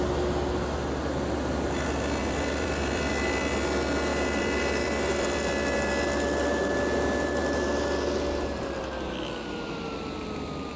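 Table saw running with a stacked dado cutter, which is raised up through the throat plate to cut into a wooden sacrificial fence. A higher whine joins in about two seconds in as the cutter bites the wood. From about eight and a half seconds in, the pitch falls steadily as the saw winds down.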